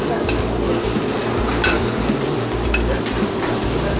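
Jumbo scallops, red peppers, scallions and shiitake mushrooms sizzling in a hot pan, with a few sharp clicks of metal tongs against the pan and plate as the vegetables are moved in; the loudest click comes about one and a half seconds in.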